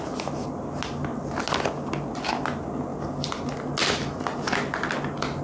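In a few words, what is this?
plastic bag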